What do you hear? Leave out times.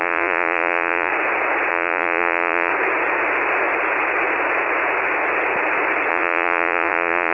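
Steady hiss of band noise from an HF ham transceiver tuned to 40-metre single sideband, with no station talking.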